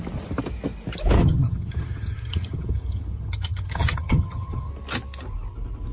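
A heavy thump about one and a half seconds in as the car door shuts, then keys clicking and jingling at the ignition. Near the end the 2004 Lexus RX 330's 3.3-litre V6 starts and settles into a low, steady run, with faint steady tones from the cabin.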